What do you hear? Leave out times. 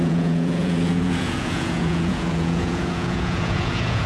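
Boeing 777-300ER's GE90 jet engines at takeoff thrust during the takeoff roll: a steady jet roar that grows louder as the airliner approaches.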